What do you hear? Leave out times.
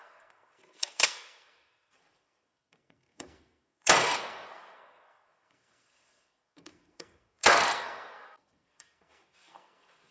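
Nail gun shooting nails into wooden trim casing.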